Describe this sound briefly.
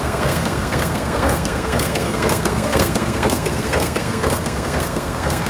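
Aster 180 book-sewing machine running.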